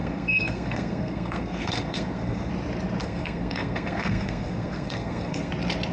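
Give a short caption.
Irregular clicks and knocks of hard plastic fan parts being handled as an electric fan motor with its blade is fitted back into the fan's plastic housing.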